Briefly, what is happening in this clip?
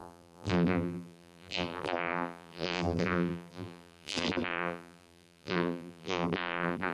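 Foosball table in play: a string of sharp knocks and thuds at uneven intervals, as the ball is struck by the rod figures and rods bang against the table.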